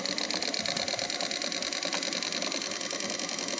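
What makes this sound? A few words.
model engine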